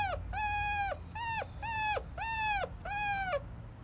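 A puppy giving six short, high-pitched, howl-like cries in a row, each held on one note and then dropping in pitch at the end.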